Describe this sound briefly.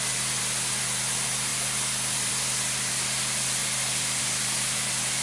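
A pressure washer wand sprays a high-pressure jet of water onto concrete pavement, a loud steady hiss over the steady drone of the unit's engine.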